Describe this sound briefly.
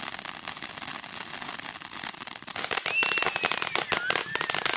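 Consumer ground fountain fireworks spraying sparks.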